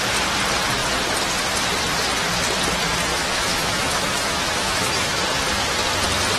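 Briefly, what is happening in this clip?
Steady rain falling, an even, fairly quiet wash of sound with no distinct thunderclap.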